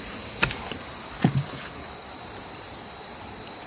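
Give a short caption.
Steady high chorus of crickets at night.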